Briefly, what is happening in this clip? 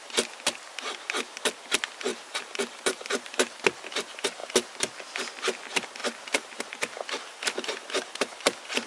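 A blade chopping into wood: a few heavier knocks.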